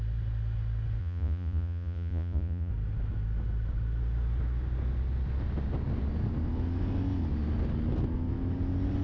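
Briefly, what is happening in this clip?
BMW R 1250 GS Adventure boxer-twin motorcycle engine pulling hard under acceleration.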